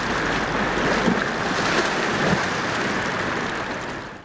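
Water splashing and churning from a swimmer's butterfly stroke: a steady wash of noise with a few slightly louder splashes, cutting off abruptly near the end.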